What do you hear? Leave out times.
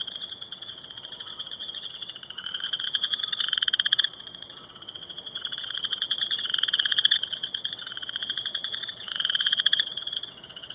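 A chorus of chorus frogs calling.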